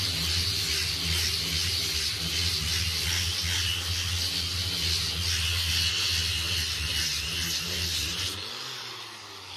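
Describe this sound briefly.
Angle grinder with a sanding disc running steadily against a wooden board, a high motor whine over a low hum.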